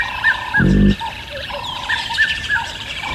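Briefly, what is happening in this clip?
Savannah ambience with birds chirping over and over.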